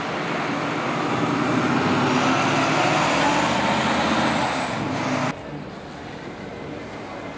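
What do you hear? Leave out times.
Diesel buses running through a busy town street amid traffic noise.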